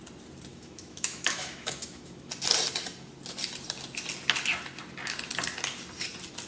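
A plastic laptop power adapter and its cable being unwrapped and handled: an irregular run of rustles and light clicks, loudest about two and a half seconds in.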